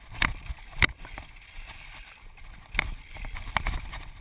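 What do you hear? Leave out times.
Mountain bike descending a rocky trail: frequent knocks and clatters as the tyres and frame hit rock, over a steady rushing noise.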